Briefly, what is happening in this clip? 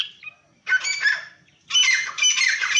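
Young grey francolins calling: short squeaky chirps and call notes come one after another.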